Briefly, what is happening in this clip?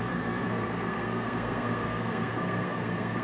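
Refrigeration rack compressors running in a supermarket motor room.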